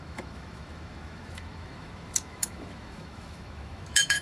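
Metal hand tools clinking against the gearbox bellhousing while the clutch release bearing is being taken out: a few scattered sharp clinks, then a quick cluster of ringing clinks near the end.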